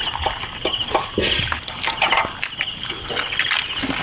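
Nylon gill net being handled while fish are worked out of the mesh by hand: irregular light rustles and small clicks.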